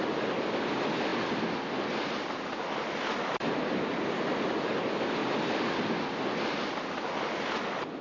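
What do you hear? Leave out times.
Ocean surf breaking and washing up the beach, a steady rush of waves and water.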